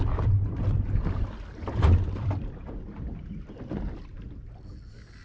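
Wind and water noise on a small boat at sea: a low rumble with sudden louder surges near the start and about one and a half seconds in.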